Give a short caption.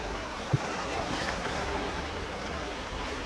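Water rushing and lapping in an inlet as a motor yacht idles past, with wind on the microphone.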